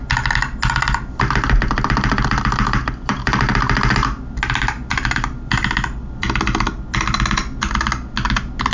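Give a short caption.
Fast typing on a mechanical keyboard with unlubed Akko CS Ocean Blue tactile switches and Tai-Hao keycaps.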